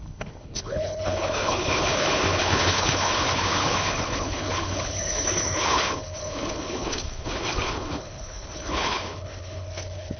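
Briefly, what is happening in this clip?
Electric motor and drivetrain of a scale RC crawler whining under load as it climbs.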